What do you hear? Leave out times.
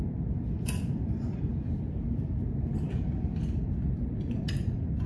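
Scattered light clicks and clinks of the pipes and plastic fittings of a swing-down toddler bed rail being handled and pushed together.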